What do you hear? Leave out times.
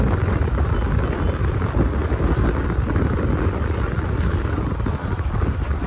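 Steady road and wind noise of a car driving, rumbling most at the low end, with no separate events standing out.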